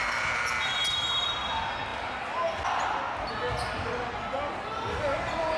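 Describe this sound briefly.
Gym crowd voices and a basketball bouncing on the court.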